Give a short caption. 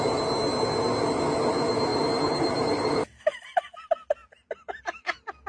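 Front-loading washing machine running its spin cycle.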